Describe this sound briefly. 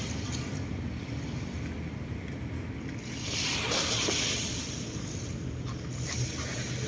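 Bayside beach ambience.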